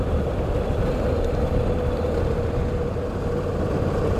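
Honda NC700X's parallel-twin engine running at a steady speed on a gravel road, a constant engine note over a low rumble.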